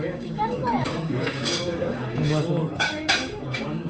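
Metal spoons clinking against ceramic plates and steel serving bowls during a meal, with a few sharp clinks in the second half, over a murmur of voices.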